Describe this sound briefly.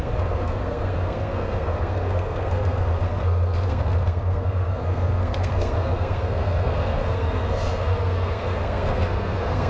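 Steady low wind rumble and rolling road noise on the microphone of a camera riding along on a moving bicycle.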